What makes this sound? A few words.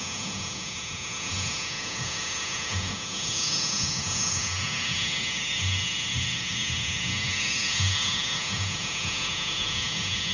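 tattoo machine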